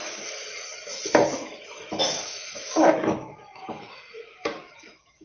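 Metal spoon stirring green tomato curry in an aluminium pot, scraping and knocking against the pot's sides and base in several separate strokes.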